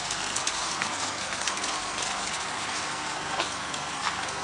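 Rain falling: a steady hiss with many small drop ticks scattered through it.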